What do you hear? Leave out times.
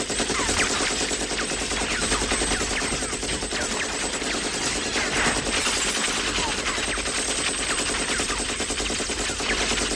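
Continuous rapid automatic fire from a belt-fed machine gun, a dense unbroken rattle of shots at a steady level, as heard in a movie action-scene soundtrack.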